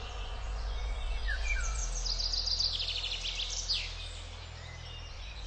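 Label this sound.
bird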